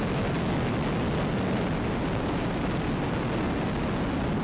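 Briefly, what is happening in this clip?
MD-530F light helicopter heard from inside the cabin, its turbine engine giving a steady whine with several held tones.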